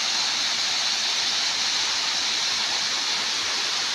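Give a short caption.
Waterfall cascading down tiered rock steps: a steady, even rush of falling water.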